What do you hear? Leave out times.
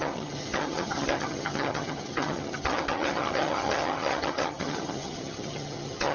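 A utensil stirring and clicking against a pan as hard butter is worked into a coq au vin sauce to mount it, over the sizzle of the sauce on the heat.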